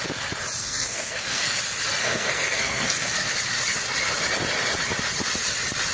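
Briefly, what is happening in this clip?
Oxy-fuel gas torch burning with a loud, steady hiss as its flame heats the bearing collar on a rear axle shaft. The hiss starts and cuts off abruptly.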